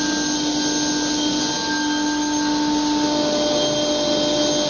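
Table saw running with its dust extraction on: a steady whine over a rushing hiss, as a thin strip of birch plywood is ripped against the fence.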